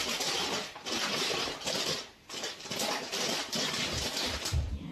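Plastic grocery bags and snack packaging rustling and crinkling in irregular bursts as groceries are handled.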